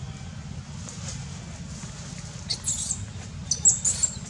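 Shrill, high-pitched squeaks from a baby long-tailed macaque, in two short clusters about two and a half and three and a half seconds in, over a steady low rumble.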